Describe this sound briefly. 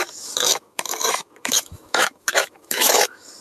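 Metal fork scraping and clattering across a textured plastic tray while gathering chow mein noodles, with close-miked chewing.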